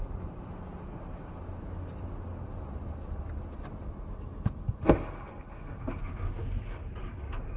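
Steady low road and engine drone inside a moving car, then, about five seconds in, a single loud crash of a car collision on the road ahead, followed by a scatter of smaller knocks.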